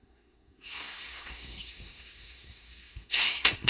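Breath hissing steadily through a Paipo, a small plastic no-smoking pipe held to the mouth, for about two and a half seconds. Several short, loud bursts follow near the end.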